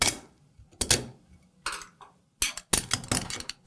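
Snap ring being pressed into its groove in a TH400 clutch drum with a pick: a run of irregular metallic clicks and clinks as the ring seats.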